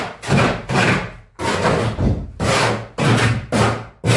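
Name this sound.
hand saw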